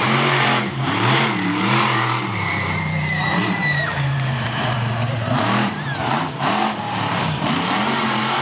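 Monster truck engine revving hard, its pitch rising and falling over and over, with short crunching hits about five and a half seconds in as the truck climbs over crushed cars.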